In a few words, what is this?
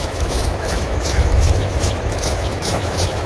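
grass cutting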